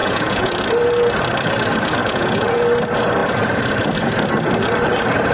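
Road and engine noise of a car driving at highway speed, heard from inside the cabin, with a recurring tone that steps up from a lower to a higher pitch every second or two.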